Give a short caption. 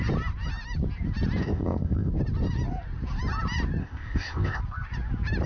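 A large flock of snow geese calling constantly overhead, a dense clamour of many overlapping honks.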